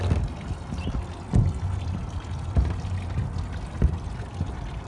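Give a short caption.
Footsteps on a submarine's deck over a low steady rumble.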